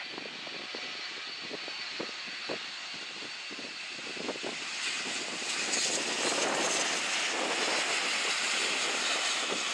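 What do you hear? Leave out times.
Jet airliner engines of a British Airways Boeing 777 landing.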